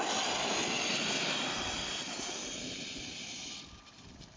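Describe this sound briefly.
Brushless electric motor of an HPI Savage Flux RC truck whining as it speeds up and slows, over a hiss of tyres throwing snow.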